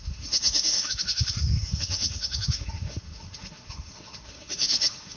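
Goats bleating: a long, wavering, trembling bleat about half a second in and a shorter one near the end.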